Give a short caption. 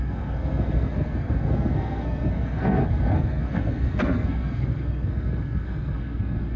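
Hitachi ZX130LCN-6 14-tonne excavator tracking forward, its diesel engine running steadily under the rumble of the steel tracks.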